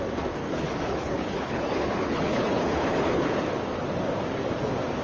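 Ocean surf breaking and washing on a beach: a steady rushing wash that swells a little about halfway through.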